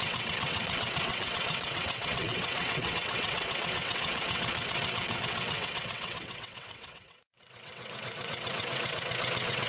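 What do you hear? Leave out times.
Dennis motor mower's single-cylinder side-valve air-cooled petrol engine being started.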